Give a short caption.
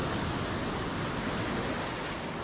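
Sea surf washing and breaking right around a camera held at the water's surface.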